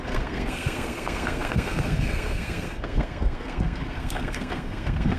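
Wind buffeting the microphone over the rumble of a mountain bike riding a rough dirt trail, with scattered knocks and rattles from the bike.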